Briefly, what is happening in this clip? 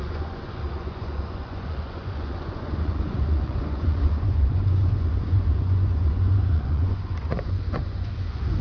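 BMW R1150RT's flat-twin boxer engine running at low speed with a steady low rumble.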